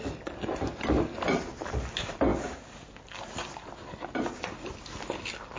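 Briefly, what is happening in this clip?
Close-up eating sounds: chewing, wet lip smacks and finger-licking in irregular sharp clicks, with fingers wiping stew off ceramic plates.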